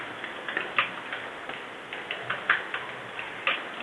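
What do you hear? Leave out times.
Computer keyboard typing: faint, irregular key clicks.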